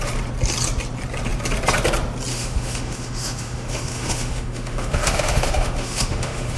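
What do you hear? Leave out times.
Wire whisk beating a thick mayonnaise and cider vinegar dressing in a stainless steel mixing bowl: a fast, uneven run of light clicks and scrapes as the wires strike the bowl.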